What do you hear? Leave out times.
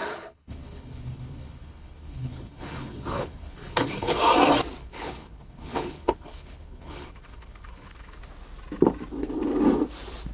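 A large angle grinder with a 320 mm cutting wheel spinning down.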